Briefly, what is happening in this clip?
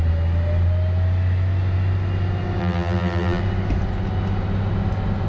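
Inside a 1996 Scania L113 bus, the rear-mounted diesel engine drones steadily as the bus drives along.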